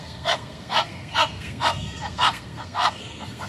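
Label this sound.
animal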